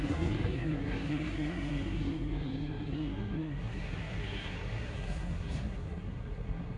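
Engine and road noise inside the cab of an old vehicle driving at speed along the road. A steady tone sounds over the first three or four seconds, then fades.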